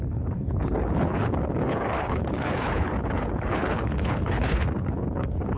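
Strong wind buffeting the microphone: a loud, steady rush of noise that swells into a stronger gust in the middle.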